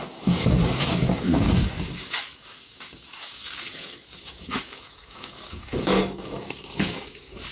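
A plastic-wrapped propane wall heater being lifted out of its cardboard carton: cardboard, foam packing and plastic wrap rubbing and knocking. The noise comes in a few short spells about half a second in, with a sharp knock about five and a half seconds in.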